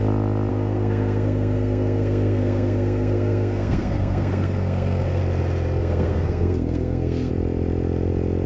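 Supermoto motorcycle engine running under steady throttle while riding at speed, recorded on board. Its note holds one pitch, turns rough and wavers for a few seconds around the middle, then steadies again.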